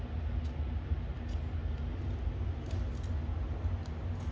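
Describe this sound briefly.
Colored origami paper crinkling and creasing as it is folded by hand, with scattered small crisp clicks, over a steady low hum.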